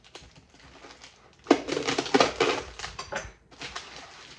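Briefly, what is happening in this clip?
Clear plastic air-cushion packaging wrap crinkling and crackling as it is handled and pulled off a packed planter.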